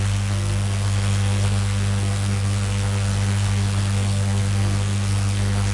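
Steady low electrical hum with an even hiss, unchanging throughout and with no other events.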